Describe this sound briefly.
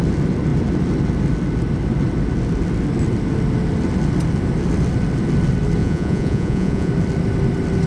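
Steady cabin noise inside an Airbus A310 rolling on the ground after landing. A low rumble from the airframe and wheels is mixed with the hum of the jet engines, and there is a faint steady high whine.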